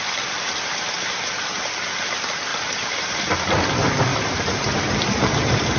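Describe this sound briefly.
Thunderstorm: steady rain hiss.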